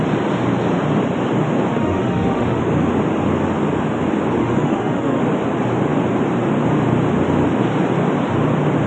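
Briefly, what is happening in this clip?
Steady, even rushing noise of large barn ventilation fans running.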